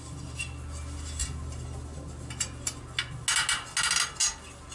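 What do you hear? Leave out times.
Bicycle wheel spokes and nipples clicking and clinking as they are worked loose at the rim.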